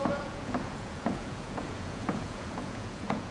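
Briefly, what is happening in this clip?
Indistinct talking over a steady background hum in an indoor velodrome.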